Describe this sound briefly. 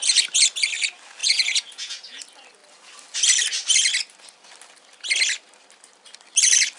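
A budgerigar chick being spoon-fed.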